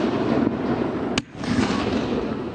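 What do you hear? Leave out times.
Aerial fireworks firing in a rapid sequence.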